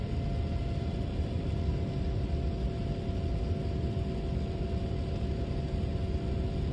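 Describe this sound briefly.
Steady engine and airflow noise inside the cabin of a Boeing 787-9 climbing after takeoff: a deep, even rush with a few faint steady hums above it.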